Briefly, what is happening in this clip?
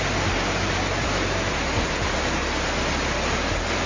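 Loud, steady rush of fast-flowing water over rocks.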